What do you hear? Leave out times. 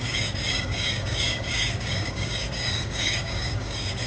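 Steel knife blade stroked back and forth across a 1000-grit whetstone: a steady, even rasp of metal on stone, repeated stroke after stroke.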